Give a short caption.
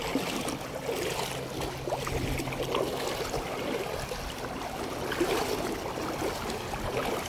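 Shallow stony river flowing and trickling over rocks, with splashes of feet wading through the water.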